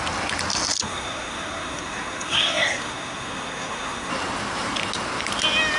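A cat meowing in short calls, a couple about two seconds in and again near the end, with a few sharp clicks, the loudest about half a second in.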